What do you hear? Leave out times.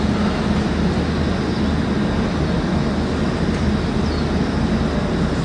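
Steady low drone of a coastal container ship's diesel engine under way, even and unchanging.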